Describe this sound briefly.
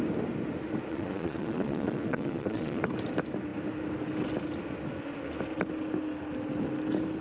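Zero 10x electric scooter riding along a paved path: the motor's steady hum over tyre and wind rumble, with scattered light clicks and rattles from bumps in the path.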